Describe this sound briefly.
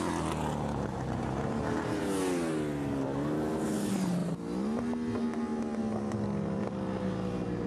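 Classic racing motorcycles running past on a street circuit, several engines at once, their pitch dipping sharply and climbing again a few times as the bikes slow and accelerate.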